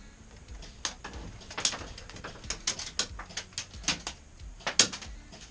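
Airsoft BBs striking the plywood walls of a wooden fort: a rapid, irregular run of sharp knocks starting about a second in, the loudest one a little before the end.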